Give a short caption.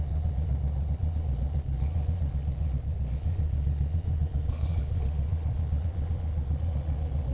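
Harley-Davidson touring motorcycle's V-twin engine running steadily at low revs as the bike rolls slowly.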